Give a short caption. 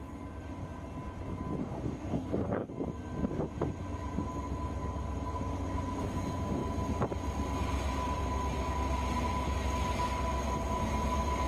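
VIA Rail F40PH-2 diesel locomotive arriving and slowing for a station stop, its engine drone growing louder as it comes alongside.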